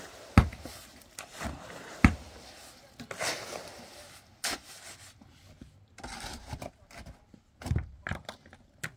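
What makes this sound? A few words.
knocking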